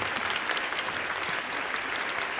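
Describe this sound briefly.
An audience of schoolchildren applauding: many hands clapping steadily.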